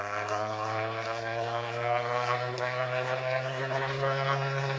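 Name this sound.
airplane engine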